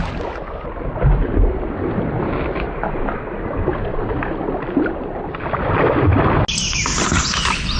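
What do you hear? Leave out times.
Kayak moving through swift river current: water rushing and splashing around the hull, with paddle strokes.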